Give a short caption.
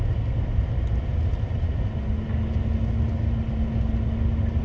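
Steady low rumble of a vehicle's engine and tyres on a snow-covered road, heard from inside the cabin, with a faint steady hum above it.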